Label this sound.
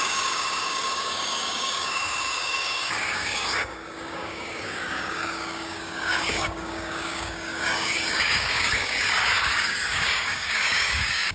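cordless drill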